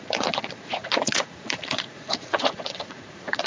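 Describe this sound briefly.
Newspaper pages crinkling and rustling under fingertips in short, scattered crackles.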